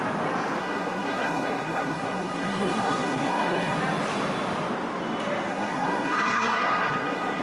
Soundscapes > Urban
Downtown City Ambiance
When I was living in San Francisco, one night, I walked down to near Union Square, and set down my recorder. Not a long loop, but it's quality. Simple sounds of the city, cut to loop for any form of application. Recorded with a Tascam DR-100mkii, processed in Pro Tools.
ambiance, ambient, city, downtown, field-recording, loop, people, soundscape, street, traffic, urban